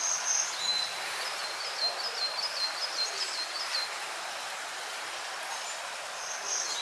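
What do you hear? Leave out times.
A small stream trickles steadily over rocks.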